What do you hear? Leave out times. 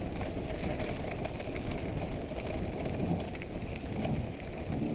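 Corratec mountain bike rolling along a gravel road, heard from a handlebar-mounted camera: a steady rumble and rattle of the tyres and frame over the loose surface, with a few sharper knocks from bumps.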